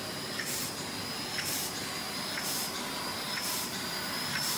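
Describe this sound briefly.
Automatic capsule filling machine running.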